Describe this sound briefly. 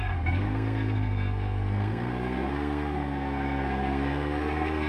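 Side-by-side UTV engine running continuously on a rough dirt trail, its note rising and falling with the throttle.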